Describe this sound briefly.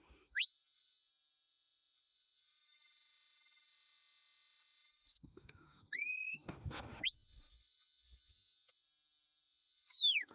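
Herding whistle commands to a working sheepdog.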